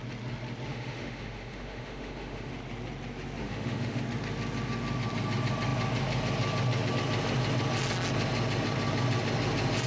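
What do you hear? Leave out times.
1966 Ford Mustang's factory V8 engine running as the car drives slowly toward the microphone.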